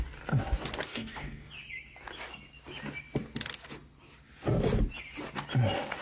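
Engine being turned over slowly by hand to check for starter interference: scattered clicks and a couple of dull knocks, with birds chirping in the background.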